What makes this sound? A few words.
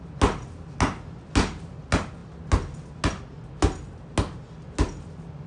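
punching bag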